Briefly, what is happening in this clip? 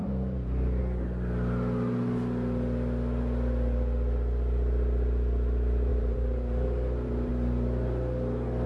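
2016 Subaru WRX's turbocharged 2.0-litre flat-four running at a steady, raised cold idle, heard through a catless J-pipe and Tomei Expreme Ti titanium exhaust.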